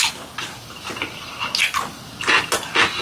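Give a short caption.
Eating sounds: chewing.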